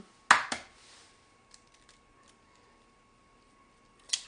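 Eggs being knocked against the rim of a small glass bowl to crack them open: two sharp taps about half a second in, and another near the end.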